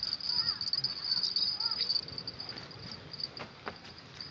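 Insects trilling in a high, steady drone that swells and fades, loudest just before the end. A few short chirps and a single click sound beneath it.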